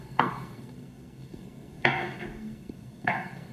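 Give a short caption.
Large kitchen knife scoring lines into raw ground-meat kibe mixture in a glass baking dish, with about five sharp taps and clicks from the knife and dish against the glass and the wooden board, each ringing briefly.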